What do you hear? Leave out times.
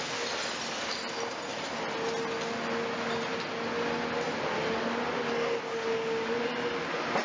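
CAT 336F long-front demolition excavator, Cat C9.3 diesel engine and hydraulics running under load with a steady whine that fades in and out, while its demolition shear crunches through reinforced concrete and rubble falls, mixed with the hiss of a dust-suppression water spray.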